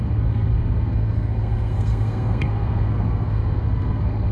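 Steady road noise of a car driving: engine and tyre noise with a low, even hum, heard from inside the car.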